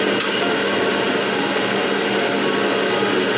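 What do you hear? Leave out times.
Curry paste gently sizzling in a stainless steel wok over a steady hum. A spatula clicks against the wok now and then.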